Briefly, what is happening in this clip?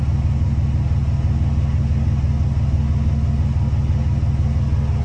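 2003 Ford Mustang's 3.8-litre V6 idling steadily at the tailpipe, a low, even exhaust rumble through long-tube headers and a Mustang GT exhaust.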